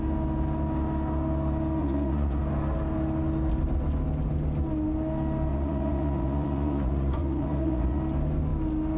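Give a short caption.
Excavator's diesel engine running steadily with its hydraulics working as the bucket digs and lifts pond mud, heard from inside the cab. The engine note dips briefly a few times as the load comes on.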